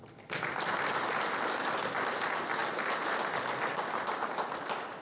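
Audience applauding in a hall: many hands clapping, breaking out about half a second in, holding steady and thinning out near the end.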